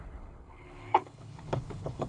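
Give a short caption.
Grob Twin Astir glider's takeoff roll on a grass strip under aerotow, heard from inside the cockpit.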